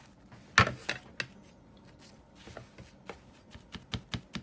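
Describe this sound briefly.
Hand work on the small parts of an Abu Garcia Ambassadeur 1500C baitcasting reel.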